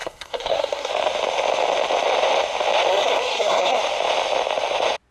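Radio static: a steady crackling hiss, with a few sharp clicks at the start, that cuts off suddenly near the end.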